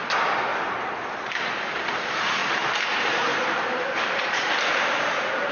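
Ice hockey rink sounds: a steady wash of crowd noise and shouting voices, broken by several sharp cracks of sticks, puck and players hitting the ice and boards. The crowd grows louder about halfway through.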